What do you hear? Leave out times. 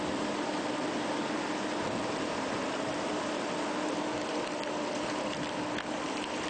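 A ship moving through broken pack ice: a steady rush of water and ice along the hull, over a faint hum from the ship's engine.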